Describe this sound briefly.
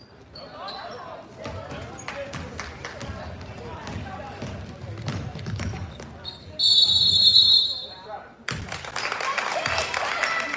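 Basketball being dribbled and bouncing on a gym's hardwood floor, with short sharp sneaker and ball sounds and voices of players and spectators echoing in the hall.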